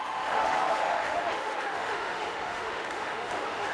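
Large audience applauding, the clapping swelling about half a second in and continuing steadily.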